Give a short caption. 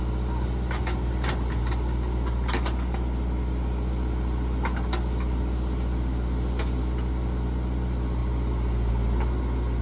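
JCB 3DX backhoe loader's diesel engine running steadily while the backhoe digs and dumps soil.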